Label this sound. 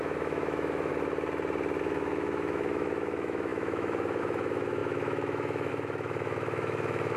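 diesel engine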